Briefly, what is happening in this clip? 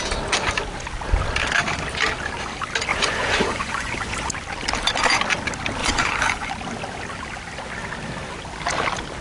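Wet splashing and sloshing in shallow water and mud, with irregular clicks, knocks and rustles, as a trapped beaver and a steel foot trap on a rebar drowning rod are handled.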